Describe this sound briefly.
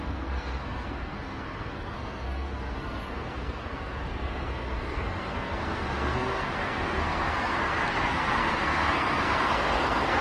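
Road traffic.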